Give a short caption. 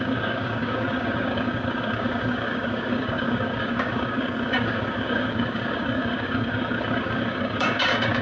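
Water boiling hard in a stainless steel wok of mud crabs: a steady bubbling rush.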